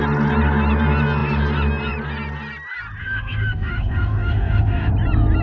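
A flock of gulls calling loudly, many overlapping short, yelping cries, thickest in the second half. Under them for the first three seconds runs a steady low hum, which cuts off abruptly.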